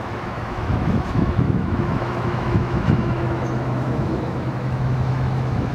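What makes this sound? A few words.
airship engine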